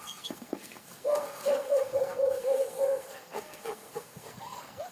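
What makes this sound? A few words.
puppy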